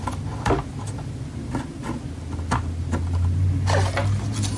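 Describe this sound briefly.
Plastic quick-release drone propellers handled and pushed and twisted onto a DJI Mavic 2 Pro's motor mounts: scattered light clicks and short scrapes of plastic.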